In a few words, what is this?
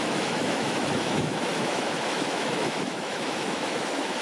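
stream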